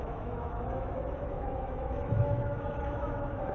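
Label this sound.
room noise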